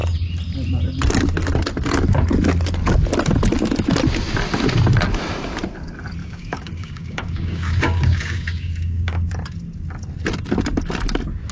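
Irregular clicks, knocks and rattles of fishing gear being handled on a boat deck, thickest in the first half, over a low steady hum that comes and goes.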